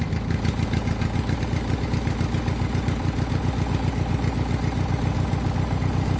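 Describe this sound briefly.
Two-stroke engine running with a regular popping beat at low revs.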